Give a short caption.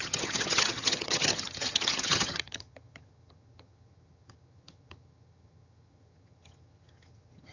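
A domestic cat chewing raw spinach leaves.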